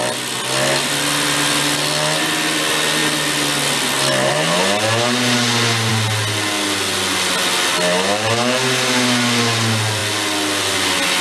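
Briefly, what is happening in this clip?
The engine of a 1969 Benelli Buzzer 65cc mini bike, running and revved up and down with the throttle about half a dozen times.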